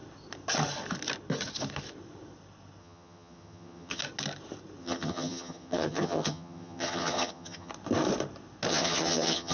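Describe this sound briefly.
Clear plastic parts bags of an RC car kit crinkling and rustling as they are handled. The sound comes in irregular bursts.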